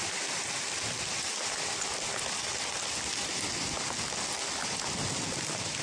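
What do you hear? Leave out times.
Thunderstorm downpour: heavy rain mixed with hail pelting down.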